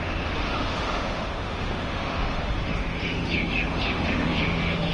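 Steady outdoor background noise with a faint low hum. About halfway through, a bird gives a rapid run of sharp chirps, roughly five a second, lasting about two seconds.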